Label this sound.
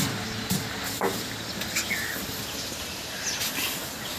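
birds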